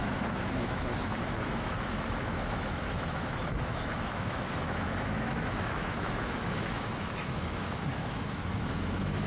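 Insects chirping in a steady pulsing drone, with one sharp click about three seconds in.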